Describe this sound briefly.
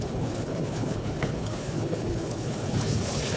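Steady background din of a busy exhibition hall, with a few faint clicks.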